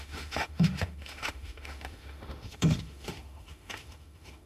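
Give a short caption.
Stones clacking and knocking in irregular sharp strikes as they are handled and set into a stone-and-mud wall, a few strikes much louder than the rest, over a low steady hum.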